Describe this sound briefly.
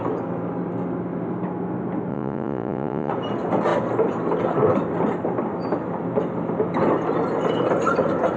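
Jonyang JY623E crawler excavator travelling on its steel tracks.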